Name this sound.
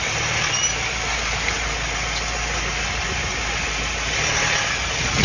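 truck engine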